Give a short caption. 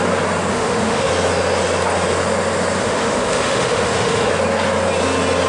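Hyundai 180LC-7 crawler excavator running steadily with a constant whine while it works a demolition grapple in rubble.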